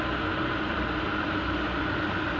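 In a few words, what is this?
tractor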